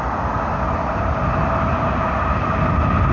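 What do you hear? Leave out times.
Approaching Union Pacific freight train led by GE C45ACCTE (ES44AC) diesel locomotives.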